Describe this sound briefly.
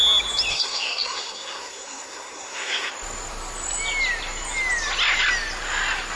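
Forest ambience of many bird chirps and short whistled calls, mixed with frog-like croaks, over a steady background hiss.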